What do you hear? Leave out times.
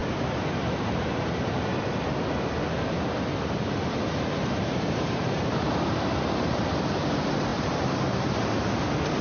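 Big waves breaking on a sandy beach: a steady, even rush of surf with no let-up, the heavy sea put down to a distant hurricane.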